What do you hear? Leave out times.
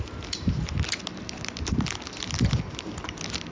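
Someone chewing a gummy candy close to the microphone: many irregular small mouth clicks, with a few soft low thuds.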